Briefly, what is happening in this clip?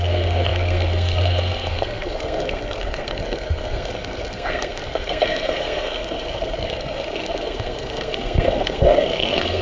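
Muffled underwater sound picked up by a submerged camera.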